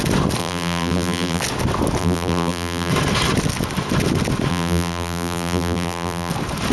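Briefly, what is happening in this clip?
Moving dog sled on a snowy trail: a steady rush of the sled over the snow with frequent small knocks and rattles, and wind on the microphone.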